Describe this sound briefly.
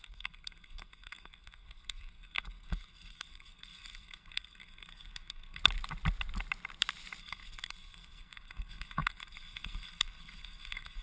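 Mountain bike descending a muddy trail at speed: tyre noise on wet dirt with frequent sharp rattles and knocks from the bike over bumps, over a low rumble of wind on the microphone.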